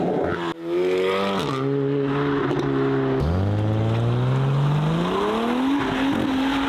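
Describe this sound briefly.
A car's engine held against the rev limiter.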